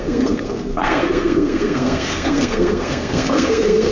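Racing pigeons cooing in the loft, a faint continuous low warbling, with a short knock about a second in.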